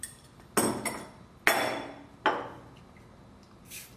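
Metal tools and pipe fittings clinking on a workbench: about four sharp clinks with short ringing as an adjustable wrench is put down and steel fittings are picked up. A brief hiss near the end as primer is sprayed onto an elbow fitting.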